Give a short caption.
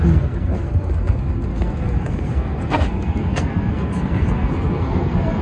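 Outdoor ambience on a phone microphone: a steady noisy bed with low wind rumble on the microphone, faint voices in the background and a few light clicks.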